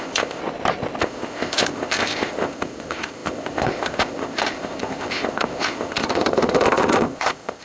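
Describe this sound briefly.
Pointed metal tool scraping and picking grime off the steel body of an old TRIX can opener clamped in a vise.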